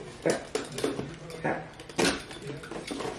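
Cardboard advent-calendar box being pried open and handled: a few sharp knocks and scrapes of cardboard, the loudest a little past halfway, under quiet murmuring voices.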